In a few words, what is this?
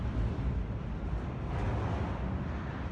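wind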